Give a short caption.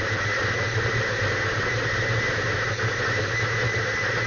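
Harsh noise wall: a loud, unchanging wall of distorted static, with a low rumble, a gritty middle band, a bright hiss and a thin steady high tone, all held without a break.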